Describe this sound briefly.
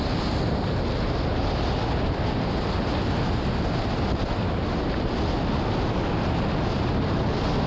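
Steady loud wind buffeting the microphone over the rush of water and spray from a Nacra 20 beach catamaran's hulls driving through the sea at speed in strong breeze.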